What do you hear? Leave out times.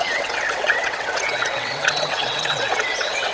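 Shallow forest stream running and splashing over rocks, with short, high chirps of small birds scattered throughout.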